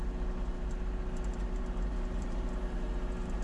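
Small excavator's engine running at a steady speed, a constant low hum and rumble.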